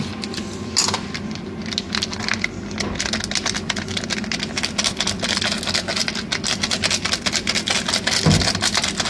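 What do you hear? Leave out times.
Dry crushed instant noodles crackling and rustling as a hand mixes and crushes them with masala powder in a glass bowl.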